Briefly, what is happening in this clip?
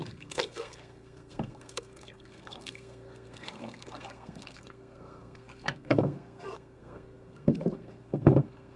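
Small fishing boat under way on the river: a faint steady hum with about a dozen irregular knocks.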